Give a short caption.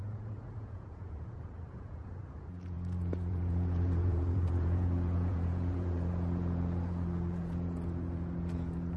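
Road traffic rumbling.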